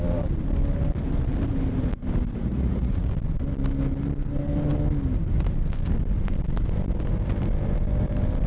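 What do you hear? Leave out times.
Bajaj Pulsar NS200 single-cylinder motorcycle engine running at road speed, its note sinking and rising several times with the throttle, under heavy wind rumble on the helmet-camera microphone.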